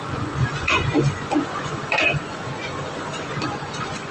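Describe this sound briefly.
A spoon stirring thick kheer in a metal pot and knocking against the pot now and then: a scattering of faint, irregular clicks.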